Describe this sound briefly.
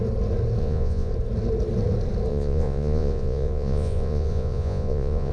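Wind rushing over an action camera's microphone on a bicycle at racing speed: a loud, steady rumble.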